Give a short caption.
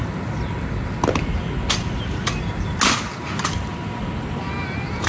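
Scattered sharp clicks and knocks at irregular intervals over a low steady background.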